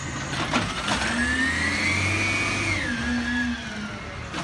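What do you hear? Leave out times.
A Peterbilt 320 automated side-loader garbage truck, running on compressed natural gas, working a recycling pickup.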